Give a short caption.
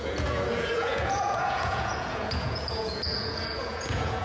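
Basketball game in a gym: a basketball bouncing on the hardwood floor, sneakers squeaking, and players calling out, all echoing in the large hall.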